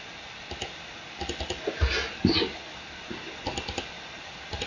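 A few faint computer mouse clicks over near silence.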